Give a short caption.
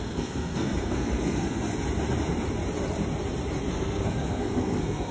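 Freight cars of a passing freight train rolling by close at hand: a loud, steady rumble and rattle of steel wheels on the rails.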